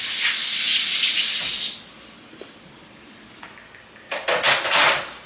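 Kitchen faucet running: a steady rush of water for about two seconds, then a few short, loud gushes about four and a half seconds in as a kettle is filled at the sink.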